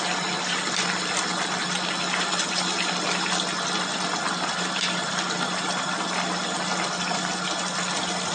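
Paella sauce simmering in a wide pan, a steady soft bubbling hiss over a low steady hum. A silicone spatula turns the shrimp in the sauce, with a couple of faint clicks, about half a second in and again midway.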